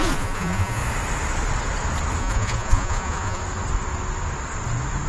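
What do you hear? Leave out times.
Insects buzzing steadily in one high tone over a constant rushing background noise.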